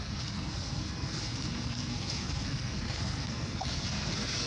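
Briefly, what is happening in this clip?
Wind buffeting the microphone.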